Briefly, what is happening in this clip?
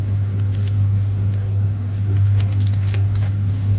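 Onions frying in a hot grill pan, giving a light sizzle with scattered small crackles over a steady low hum.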